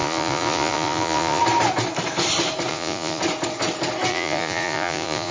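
CNY portable computerized embroidery machine stitching a design, its needle bar ticking in a fast, even rhythm over a thin motor whine. The whine drops in pitch about one and a half seconds in as the machine slows slightly.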